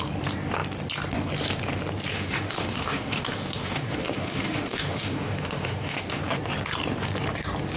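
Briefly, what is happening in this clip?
Close-miked eating by hand: wet chewing and biting with frequent sharp crunches and crackles, from saucy Indo-Chinese dishes and a deep-fried momo.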